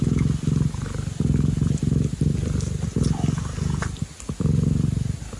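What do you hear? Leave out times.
Ragamuffin cat purring close up.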